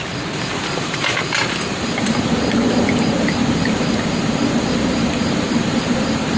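A few sharp clinks of tableware about a second in, then a steady low rushing that holds to the end, with crickets chirping faintly throughout.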